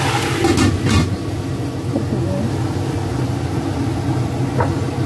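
Choy sum sizzling in a hot wok. About half a second in, a domed stainless steel lid clanks down onto the wok twice in quick succession. After that the sizzling carries on quieter and muffled under the lid, with one small metallic tick near the end.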